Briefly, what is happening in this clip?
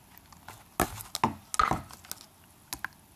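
Slime being squeezed and handled close to the microphone: scattered sticky clicks and crackles in short spells, with a few sharp knocks.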